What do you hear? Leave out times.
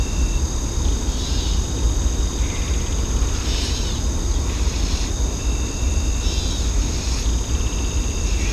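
Creek-side outdoor ambience.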